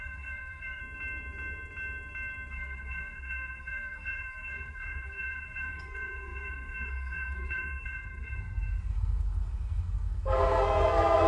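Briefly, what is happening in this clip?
CSX diesel freight locomotive sounding its air horn.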